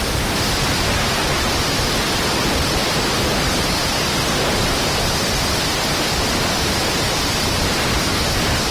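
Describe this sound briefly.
Loud, steady hiss of wind rushing over the camera microphone on a motorcycle at highway speed, with no engine note standing out.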